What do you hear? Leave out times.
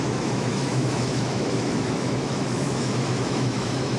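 R142 subway train pulling out of the station, its cars running past close by in a loud, steady rush of wheel-on-rail noise.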